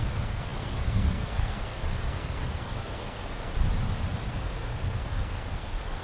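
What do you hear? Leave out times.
Steady rain.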